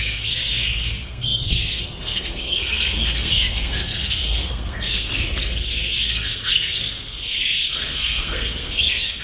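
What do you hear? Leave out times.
A flock of budgerigars chattering and warbling without a break, a dense mass of overlapping chirps with brighter, sharper calls standing out now and then.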